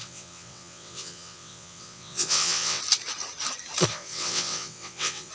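Dry leaves rustling and thin wire being bent and handled while a snare loop is set, a few faint clicks at first, then a denser run of scratchy rustles and clicks from about midway.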